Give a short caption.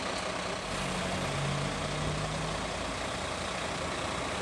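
Diesel engines of parked emergency vehicles idling steadily.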